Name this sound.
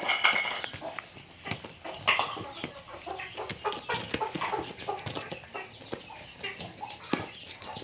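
chicken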